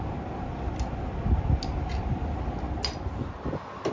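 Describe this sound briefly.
Small hammer striking the metal fittings of a Fiat 640 tractor clutch pressure-plate assembly.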